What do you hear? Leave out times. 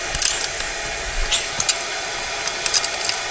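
Scattered small metallic clicks and taps from bolts, a spacer and the steel seat-mounting bracket being handled and fitted by hand to a race seat's subframe.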